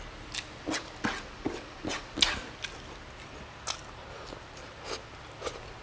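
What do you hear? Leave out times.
A person chewing a mouthful of beef stew and rice eaten by hand, with irregular sharp mouth clicks.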